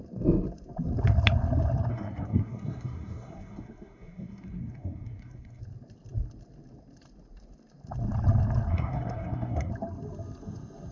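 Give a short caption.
Underwater sound.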